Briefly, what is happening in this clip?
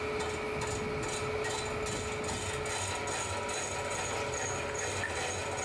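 Metal lathe turning a steel truck wheel rim, the cutting tool machining its edge: a steady machine sound.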